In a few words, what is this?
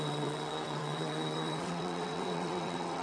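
vacuum cleaner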